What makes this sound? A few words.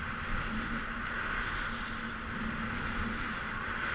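skiing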